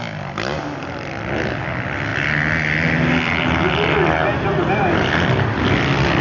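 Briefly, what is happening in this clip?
450cc four-stroke motocross bikes racing on the track, their engines revving up and down in pitch again and again as the riders shift and work the throttle over the jumps.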